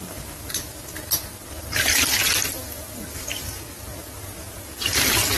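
Water splashing in a shallow tyre bird bath as a bird bathes in it: two short splashes, about one and a half seconds in and about four and a half seconds in.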